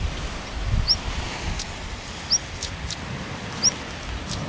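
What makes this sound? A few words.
car engine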